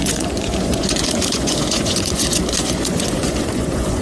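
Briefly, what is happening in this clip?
Cabbage and pork sizzling in a frying pan, with metal tongs clicking and scraping against the pan as the food is turned.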